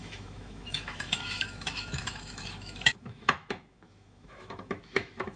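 Metal spoon stirring and scraping against a glass bowl, dissolving sugar into a syrup, for about three seconds. Then a handful of separate sharp metallic clicks.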